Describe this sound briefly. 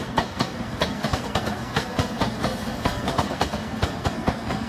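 A JR Kyushu 883 series "Sonic" electric train passing, its wheels clicking in a quick, regular rhythm over rail joints and points, over a steady rumble.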